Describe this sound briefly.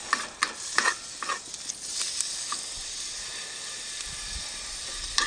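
Fat sizzling as it fries in a small metal pan over charcoal.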